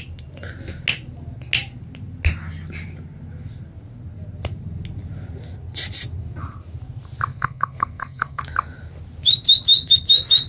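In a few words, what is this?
parakeet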